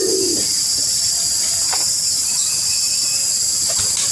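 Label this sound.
dove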